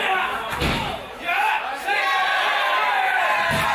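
A wrestler slammed down onto the wrestling ring mat about a second in: one heavy thud that booms through the ring. A second, lighter thud comes near the end, under the shouting voices of a close-packed crowd.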